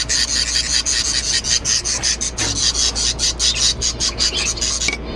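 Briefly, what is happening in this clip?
A phone scraping and rubbing against the wire mesh of a pigeon cage as it is pushed at a narrow opening: a fast, irregular rasp of many small scrapes.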